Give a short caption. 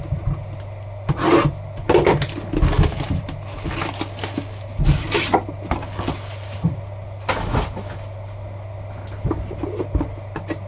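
A trading card hobby box being opened and handled: scattered knocks, clicks and rustling scrapes of cardboard and packaging, in two busy spells, over a steady low hum.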